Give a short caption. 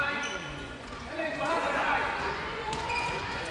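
Children shouting and calling during a handball game, with a handball bouncing on the sports hall floor in between.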